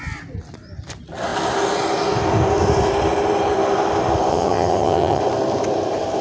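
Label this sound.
machine drone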